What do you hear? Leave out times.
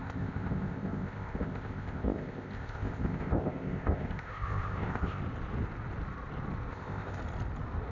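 Wind buffeting the microphone of a camera on an electric scooter riding at speed: a steady, dense rumble strongest in the low end.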